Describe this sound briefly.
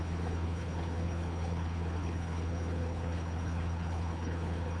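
Light airplane's piston engine and propeller drone, heard through the cockpit headset intercom feed as a steady low hum. It holds at reduced climb power, pulled back to 25 inches and 2,500 rpm after passing 500 feet.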